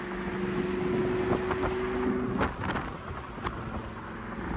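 A motor running under heavy wind noise on the microphone. Its steady hum fades out about halfway through, and there are a few short knocks.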